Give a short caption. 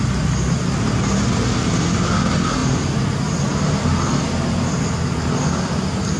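Outdoor ambience: a steady low rumble.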